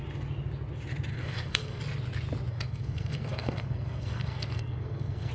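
Leaves and a plastic pot being handled, giving soft rustling and scattered clicks, the sharpest a little under two seconds in, over a steady low hum.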